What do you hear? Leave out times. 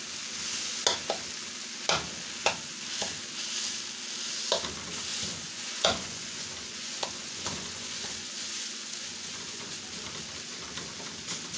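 Rice and cabbage sizzling in a steel wok while a metal spatula stirs and breaks up the rice.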